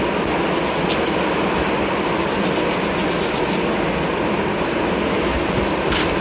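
Toothbrush bristles scrubbing a silver anklet held in a wet palm: a steady, scratchy rubbing, with a couple of faint clicks near the end.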